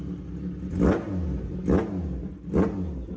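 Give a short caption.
Motorcycle engine running through an aftermarket Arrow slip-on silencer with its dB killer removed.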